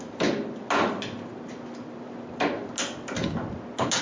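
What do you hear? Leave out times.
Locking pliers twisting and prying an old plastic suspension-rod cup out of its holder on a Whirlpool Cabrio top-load washer: a series of sharp plastic clicks and knocks.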